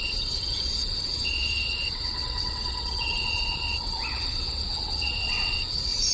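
Night insects chirring steadily and high-pitched, with a short high call that repeats about every two seconds, four times.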